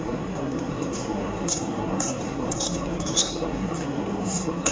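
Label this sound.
fork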